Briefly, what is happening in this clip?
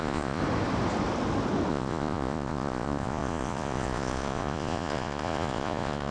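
Steady street noise of traffic and machinery at a road-works site, an even rumbling hiss with a few faint knocks.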